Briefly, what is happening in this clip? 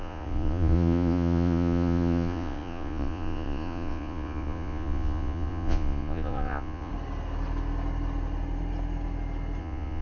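Modified Jeep Wrangler's engine labouring at low revs while crawling through a deep mud rut.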